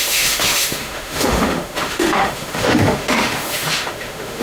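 Soft handling sounds as a refrigerator door is opened and a plastic milk jug is taken out: a few light knocks and rustles, irregularly spaced.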